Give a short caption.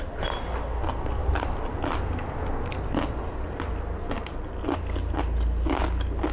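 Close-up eating sounds: crunching bites and chewing.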